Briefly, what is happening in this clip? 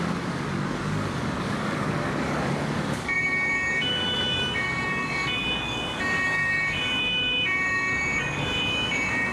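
Two-tone German emergency siren (Martinshorn) alternating between its two pitches on THW trucks running with blue lights. For a long middle stretch the siren gives way to the loud diesel engines and road noise of heavy trucks passing close by.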